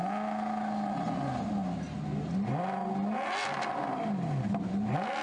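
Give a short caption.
Alfa Romeo 8C Spider's 4.7-litre V8 revved while stationary: about three revs, each rising in pitch and dropping back, the later two harsher at their peaks.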